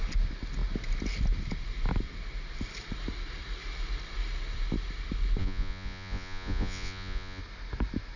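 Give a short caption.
Waterfall rushing steadily, with scattered sharp clinks and knocks of via ferrata carabiners sliding along and catching on the steel safety cable.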